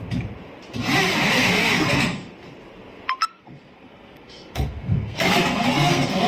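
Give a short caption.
Cordless drill driving wood screws through a metal TV wall bracket into a wooden wall.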